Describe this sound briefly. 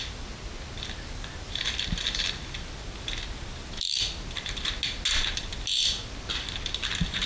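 Plastic bags of car suspension parts rustling and crinkling as hands rummage through a cardboard box and lift packets out, with three sharper, louder crackles in the later part.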